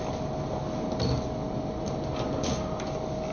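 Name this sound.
Lego bricks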